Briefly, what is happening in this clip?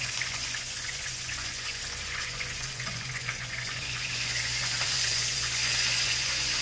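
Flour-coated round scad (galunggong) frying in shallow oil in a pan.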